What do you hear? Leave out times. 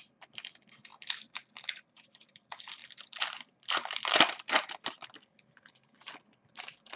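Foil trading-card pack wrapper crinkling and tearing as it is opened and pulled off the cards.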